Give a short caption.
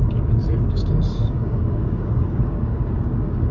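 Steady road and engine rumble inside a Honda car's cabin while it cruises on a highway, with a few brief faint ticks here and there.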